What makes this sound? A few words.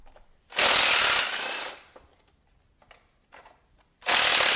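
impact wrench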